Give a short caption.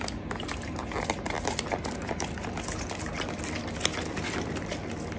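Irregular squishing, crinkling and small clicks of epoxy resin work: a squeeze bottle dispensing white resin, and plastic drop sheeting being handled, over a steady low hum.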